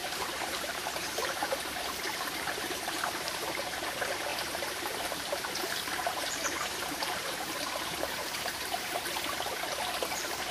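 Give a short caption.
Shallow creek trickling over stones, a faint steady sound of running water.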